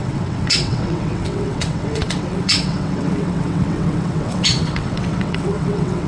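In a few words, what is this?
woodpecker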